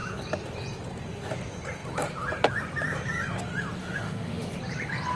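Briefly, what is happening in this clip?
Small birds chirping in quick runs of short repeated notes, some high and thin, over a faint steady outdoor hiss. A few light clicks come from a plastic toy wheel being pressed onto its axle.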